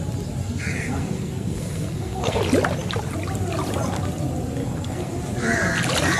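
Crows cawing: one caw about half a second in and several harsh caws near the end, over a steady low rumble. A brief louder noise comes about two and a half seconds in.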